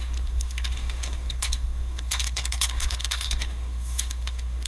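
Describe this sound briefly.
Typing on a computer keyboard: a run of irregular keystroke clicks, some struck harder than others.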